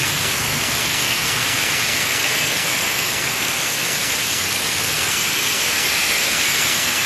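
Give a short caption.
Extremely heavy rain pouring down steadily onto a flooded street and pavement.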